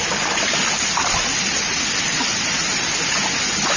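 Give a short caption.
Water sloshing in a fish pond, with several short faint splashes as hooked bawal (freshwater pomfret) thrash at the surface.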